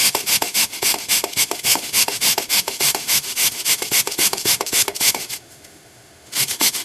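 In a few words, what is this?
rubbing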